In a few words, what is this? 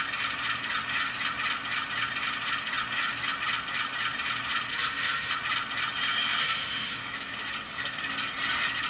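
model locomotive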